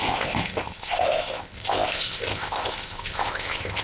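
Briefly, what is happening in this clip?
Shallow lake water splashing and trickling around wading legs.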